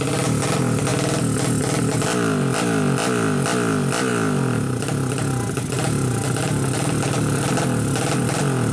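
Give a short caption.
Drag motorcycle engines of the 200 cc SOHC four-stroke class running loud.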